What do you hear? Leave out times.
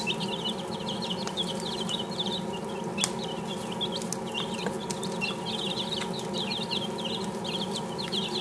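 A brood of six-day-old chicks peeping in a constant, overlapping chorus while they feed, with a few sharp clicks and a steady low hum underneath.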